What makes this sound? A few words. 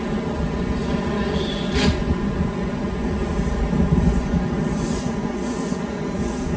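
electric train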